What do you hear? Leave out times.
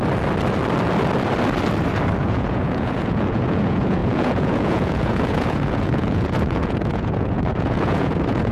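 Wind rushing over the microphone of a moving vehicle, over a steady low rumble of engine and road.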